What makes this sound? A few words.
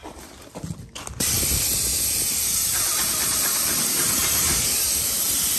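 paint sprayer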